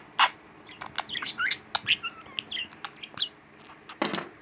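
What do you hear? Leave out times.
Budgerigar chattering in many quick, short chirps, with sharp clicks as its beak pecks at a metal claw hair clip.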